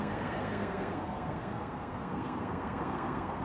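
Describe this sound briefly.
City street traffic.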